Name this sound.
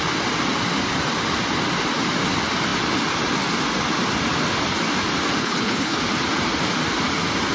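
rapids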